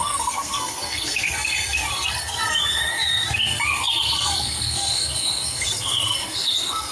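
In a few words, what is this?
bird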